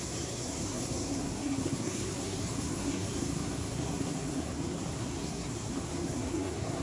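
A diesel locomotive's engine idling, a steady, even engine hum with one held tone that does not change.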